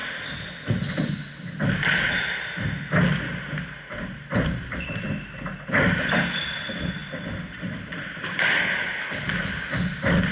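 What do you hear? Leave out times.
A squash rally: the ball smacks off rackets and the court walls in quick irregular knocks, mixed with short high squeaks of court shoes on the wooden floor.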